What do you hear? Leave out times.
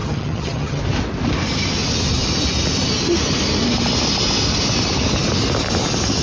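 Air being pushed from a NEMO Vortex pump sack into an inflatable sleeping pad. First come a few soft puffs of breath blown into the sack.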